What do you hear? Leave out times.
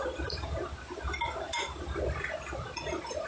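A child eating with his hands: wet chewing and lip-smacking as he sucks sauce off his fingers, with two sharp clicks.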